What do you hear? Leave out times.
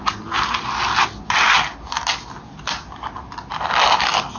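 Thin 3D-printed plastic puzzle pieces being handled and slotted together: faint, irregular clicks and short scratchy scrapes of plastic on plastic.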